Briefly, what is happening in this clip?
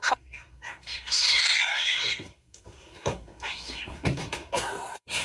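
Cats meowing across a run of short clips, ending in a quick series of short meows that rise and fall in pitch.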